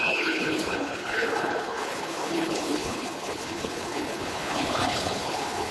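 Children's high-pitched voices calling out over the splashing of swimmers in a pool, with the loudest calls near the start and again about five seconds in.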